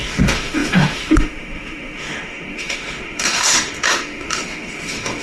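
A cockatoo's beak striking and biting at a tape dispenser: a few irregular clicks and clatters, the sharpest about a second in.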